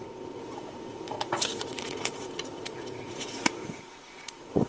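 A loose 9 mm snap-off cutter blade drawn by hand across PPF film on a cutting mat, half-cutting the top layer: faint scratching and ticking, then the plastic film crackling as it is lifted, with a few sharper clicks near the end.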